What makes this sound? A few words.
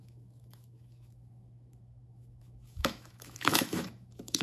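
slime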